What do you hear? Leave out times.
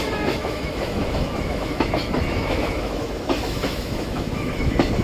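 Passenger train carriage running, with a steady rumble and irregular clicks of the wheels over the rails.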